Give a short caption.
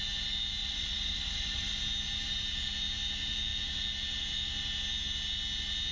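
CH-47 Chinook helicopter heard from inside its cabin in flight: its twin turboshaft engines give a steady high whine over a low rotor rumble.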